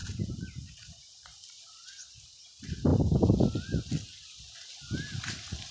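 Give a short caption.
Wind buffeting the phone's microphone in irregular gusts.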